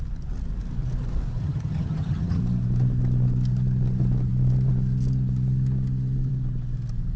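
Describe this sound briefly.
Ford Explorer's engine heard from inside the cabin while driving over rough ground.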